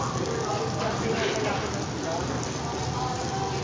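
Meat and sausage slices sizzling steadily on a hot tabletop grill plate, with voices in the background.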